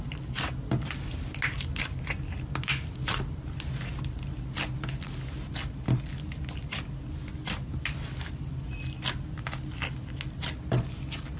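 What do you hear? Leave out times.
Slime being pressed, squeezed and kneaded by fingers, giving irregular sharp crackles and pops over a faint low hum.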